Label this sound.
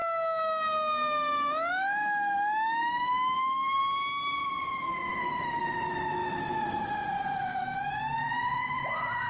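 fire engine siren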